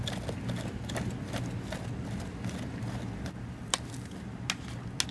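Scattered sharp clicks and ticks over a low steady hum, with a few louder clicks in the second half.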